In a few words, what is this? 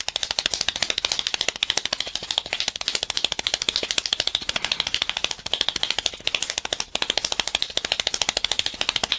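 hand clapping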